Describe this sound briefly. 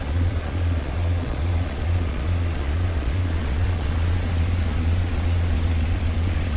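Diesel-engine-driven screw vacuum pump skid running under test, its Isuzu 6HH1 six-cylinder diesel and the pump giving a steady low drone.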